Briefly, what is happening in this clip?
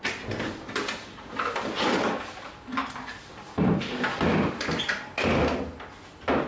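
A cardboard box being opened and unpacked: packaging rustling and crackling in quick irregular bursts, with scrapes and knocks as the contents are handled and lifted out.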